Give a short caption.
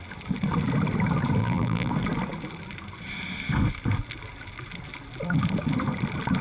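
Scuba diver breathing through a regulator, heard from a helmet or hand-held camera housing.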